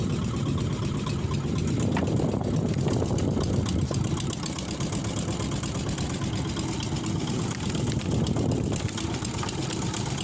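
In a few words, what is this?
boat engine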